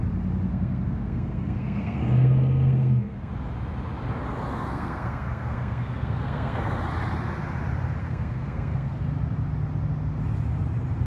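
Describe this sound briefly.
Road traffic: engines of slow-moving cars and trucks running steadily.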